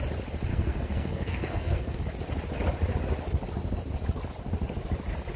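Wind rumbling and buffeting on the microphone over the wash of the sea against the breakwater.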